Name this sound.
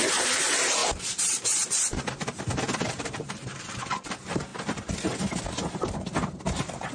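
cleaning cloth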